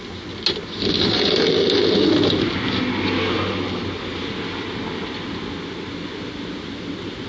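A sharp click about half a second in, then the rush of a vehicle passing by, swelling to a peak about one and a half seconds in and fading away over the next few seconds.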